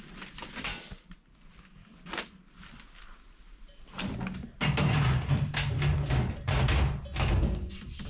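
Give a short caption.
Round sheet-metal lid being handled and set onto a large galvanized steel storage bin.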